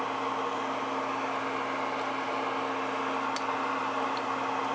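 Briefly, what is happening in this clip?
Sufganiyot dough frying in a pot of hot oil, sizzling steadily, over a steady mechanical hum.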